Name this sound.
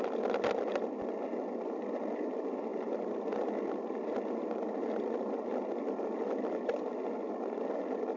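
wind noise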